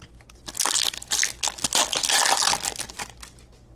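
A foil trading-card pack wrapper crinkling as the cards are handled and pulled from it, in a run of rustling, crackling bursts lasting about two and a half seconds.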